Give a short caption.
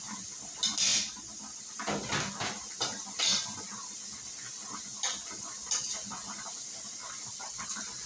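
Metal spoon and ladle clinking and scraping against a metal wok and a ceramic plate.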